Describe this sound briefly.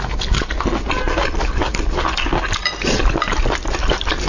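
People eating braised pork and rice close to the microphone: wet chewing and lip-smacking, with occasional sharper clicks.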